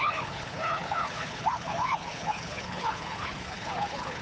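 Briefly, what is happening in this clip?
Crowd of onlookers chattering, many overlapping voices, over a steady low engine rumble.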